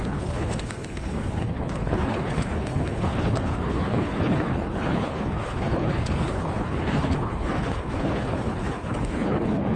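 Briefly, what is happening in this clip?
Wind buffeting the microphone of a bike-mounted action camera, mixed with mountain-bike tyres rolling over a dry dirt trail at speed. Scattered clicks and knocks come from the bike going over bumps.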